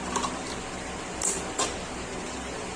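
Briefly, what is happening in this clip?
About ten sharp, separate clicks and knocks, spaced unevenly, against an aluminium kadai of simmering milk as lumps of rock sugar (misri) are put in, over a faint steady hiss.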